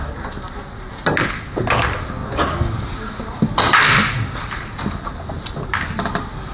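Scattered light clicks and knocks in a pool hall, with one short, louder noisy burst about three and a half seconds in.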